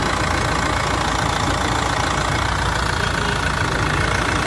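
Chevrolet Cruze 2.0 turbo-diesel engine idling steadily.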